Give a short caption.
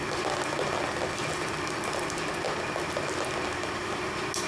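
Drips of house paint spattering onto a flat canvas.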